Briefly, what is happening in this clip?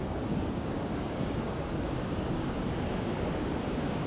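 Ocean surf breaking and washing up a sandy beach.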